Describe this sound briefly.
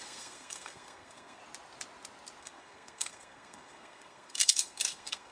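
Dry sticks and leaves rustling and snapping as a small wood fire is tended with a stick.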